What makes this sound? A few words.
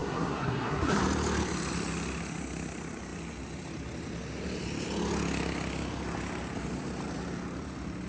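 kart engine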